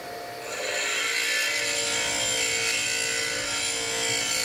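A DeWalt DW758 bench grinder running with a steady hum; under a second in, a square steel lathe tool bit is pressed against the wheel and a loud grinding hiss with a high ring sets in and holds steady.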